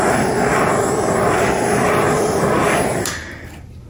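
Handheld torch flame hissing steadily as it is swept over freshly poured epoxy resin to pop the surface bubbles. It cuts off with a click about three seconds in.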